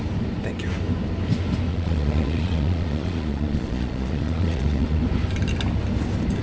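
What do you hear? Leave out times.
Steady low rumble of a moving passenger train heard from inside a compartment, with scattered clicks and knocks.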